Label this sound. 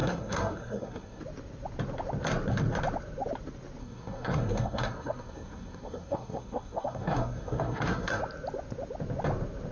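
guinea pig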